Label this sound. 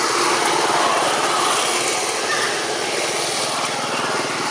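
engine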